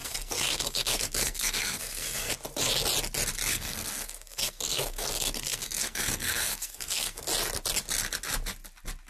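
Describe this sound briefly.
Velcro (hook-and-loop) strips being peeled apart, one rasping rip after another with short breaks between pulls.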